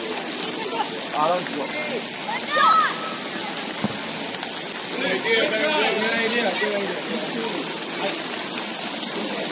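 Steady hiss of rain falling, with voices of players and spectators calling out across the field. There is one louder shout about two and a half seconds in and a burst of several voices around six seconds.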